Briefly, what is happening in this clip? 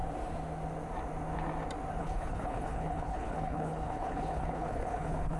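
Paddle-wheel pond aerator running.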